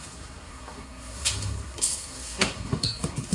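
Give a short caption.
Cardboard packaging and wooden crate slats being handled and tossed aside, with scattered knocks, clatters and scrapes.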